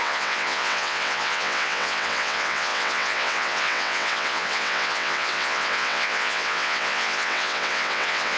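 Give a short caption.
Concert-hall audience applauding steadily and continuously.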